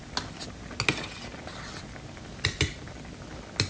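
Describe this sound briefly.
A metal spoon stirs soft rice and lentils in a steaming stainless steel pot, clinking against the pot several times at irregular moments.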